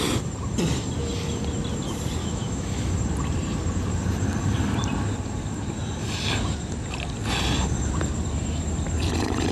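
Water splashing and sloshing a few times from people swimming in a creek, over a faint steady high insect drone.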